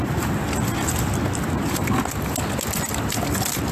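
Irregular sharp clicks and taps, several a second from about a second in, over a steady low rumble.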